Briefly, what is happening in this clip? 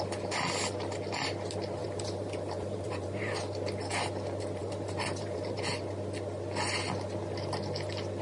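Eating and food-handling sounds: scattered crunches and clicks.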